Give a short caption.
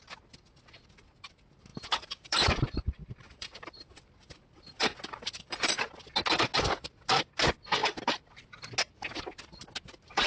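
Metal clanks, clicks and scraping rattles from a homemade chain boom hoist being worked to lift an engine.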